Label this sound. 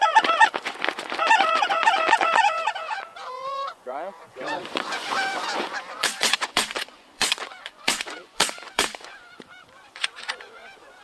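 geese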